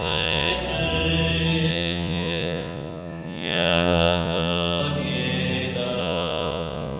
u Stacha Church, Przemyśl, Poland - (76) Christmas mass
Recording of Christmas mass service on the second day of Christmas.
recording made on my request but not by myself.
Recorded with Soundman OKM on Sony PCM D100